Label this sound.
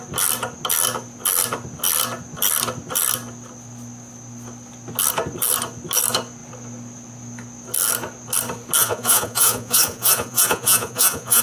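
ratcheting wrench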